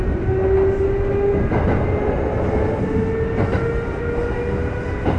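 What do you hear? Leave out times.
Kintetsu 2430-series electric train heard from inside motor car Mo 2438, accelerating.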